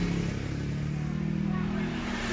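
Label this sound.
motorcycle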